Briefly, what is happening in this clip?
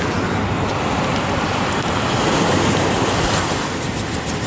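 Ocean surf washing in over a rocky shore, swelling in a few surges as waves come in, with wind buffeting the microphone.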